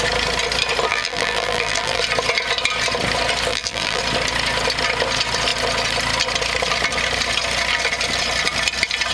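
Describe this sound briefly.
Massey Ferguson 135 tractor engine running steadily while driving a Ferguson potato spinner through the soil.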